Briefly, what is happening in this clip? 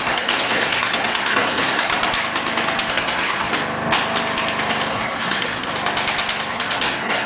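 Pneumatic stapler firing staples into wire lath on a wooden subfloor.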